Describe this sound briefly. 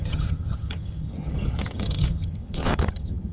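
Hands rigging a fishing rod: irregular clicks and knocks from the rod, reel and line, with rubbing noise close to the microphone.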